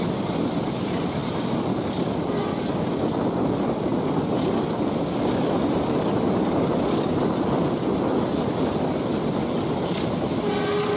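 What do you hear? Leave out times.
Air horn of a CC203 diesel locomotive sounding a chord of several notes.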